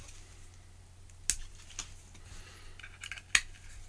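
Small plastic cable connectors and a pocket-sized plastic LED controller box being handled and plugged together. There are single sharp clicks about one and a half and two seconds in, then a quick run of clicks near the end, the loudest just before it ends.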